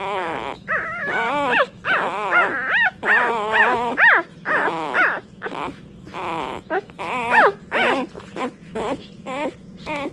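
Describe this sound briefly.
Four-day-old English Springer Spaniel puppies squeaking and whimpering while nursing.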